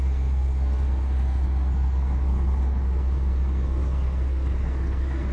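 Heavy diesel truck engine running steadily at close range, a deep continuous drone without pauses or revving.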